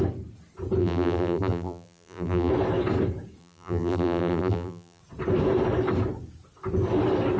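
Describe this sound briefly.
Samsung top-loading washing machine in its wash cycle.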